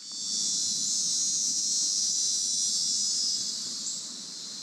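Chorus of insects in the woods: a steady, high-pitched drone that swells up within the first half second and eases off gradually over the last second or so.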